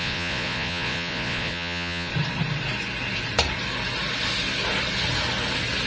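Minced garlic sizzling in hot oil in a wok as it is stirred with a plastic spatula, a steady frying hiss. A single sharp knock a little under three and a half seconds in.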